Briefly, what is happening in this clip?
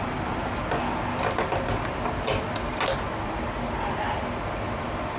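A few small, sharp clicks and taps of a small screwdriver tip and multimeter probes touching a power-window switch circuit board, over a steady low room hiss.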